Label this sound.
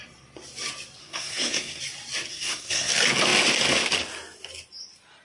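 scuffing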